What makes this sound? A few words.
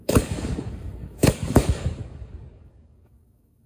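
fireworks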